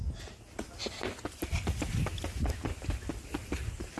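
Running footsteps on a concrete sidewalk, quick knocks about three a second, over a low rumble.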